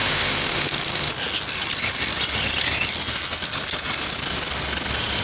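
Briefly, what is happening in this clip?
Fishing reel winding and clicking in spells as a tiring fish is played on the line, over a steady high buzz of insects.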